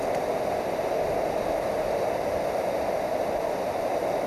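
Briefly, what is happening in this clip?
Steady rush of fast, churning river water, a constant even roar that does not change.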